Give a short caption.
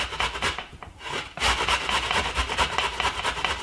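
Fresh ginger root rubbed up and down a stainless steel box grater: fast, even rasping strokes in long runs broken by two short pauses.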